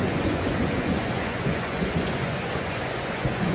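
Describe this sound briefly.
Heavy rain pouring down steadily.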